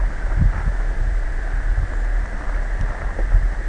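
Low, steady rumbling background noise with a faint hiss, and a few soft knocks about half a second in.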